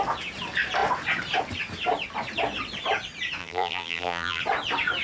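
A flock of chickens clucking, many short falling calls overlapping.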